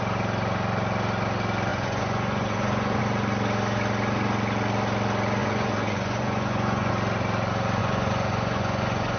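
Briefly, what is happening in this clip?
Briggs & Stratton 17.5 HP engine of a Troy-Bilt (MTD) lawn tractor running steadily.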